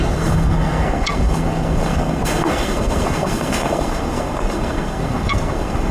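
Wood fire in a fire pit crackling faintly, with a few sharp pops scattered over a low rumble.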